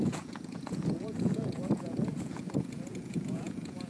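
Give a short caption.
Engine of a large twin-engine RC model plane running on its one remaining engine, the other having quit in flight, as the plane taxis across grass toward the microphone.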